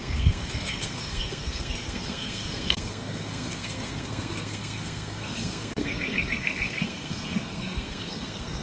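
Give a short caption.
An egg and baked beans sizzling in a pan over a gas camp stove.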